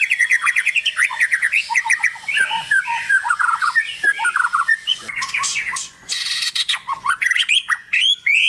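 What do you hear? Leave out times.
White-rumped shama (murai batu) singing loudly and without letup: fast, varied phrases of whistles, trills and sharp chattering notes, broken by short pauses.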